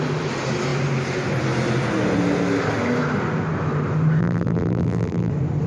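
Ford Mustang doing donuts, its engine revving up and down repeatedly as the rear tyres spin on the concrete.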